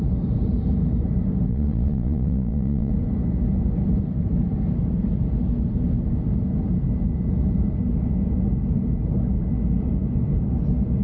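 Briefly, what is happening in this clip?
Steady low rumble of a Shinkansen bullet train running at speed, heard inside the passenger cabin.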